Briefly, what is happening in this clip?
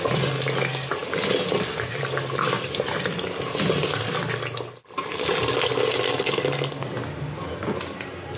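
Blended pepper, onion and ginger-garlic purée sizzling and bubbling in hot oil and tomato in a metal pot, stirred with a wooden spatula.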